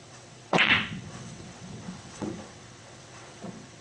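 Pool shot: a single sharp click as the cue ball, struck by the cue, hits a frozen two-ball combination, then the balls rolling on the cloth, with a duller knock about two and a half seconds in and a faint tap near the end.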